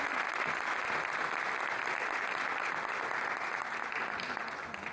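Audience applauding, a dense clapping that thins out and fades near the end.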